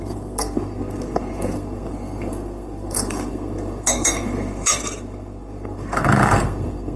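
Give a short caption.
Close-miked eating sounds: a metal fork clinks and scrapes on a plate in scattered sharp clicks, with chewing of fried potatoes.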